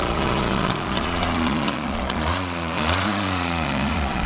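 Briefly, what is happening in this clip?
Volkswagen Rabbit pickup's four-cylinder diesel engine running at idle, its injection pump freshly primed with diesel after losing prime.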